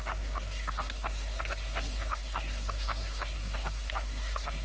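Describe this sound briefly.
Red-legged partridges calling.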